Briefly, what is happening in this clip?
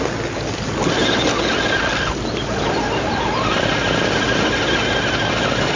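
Electric motor and gearbox of a radio-controlled Axial scale crawler whining as it climbs a steep dirt slope. The whine rises and falls in stretches with the throttle, over scraping and rustling of tyres and chassis on dirt and grass.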